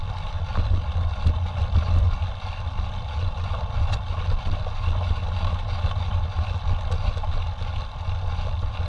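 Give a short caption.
Steady low rumble of wind on the microphone with the rolling and rattling of a mountain bike being ridden, and a few sharp knocks scattered through.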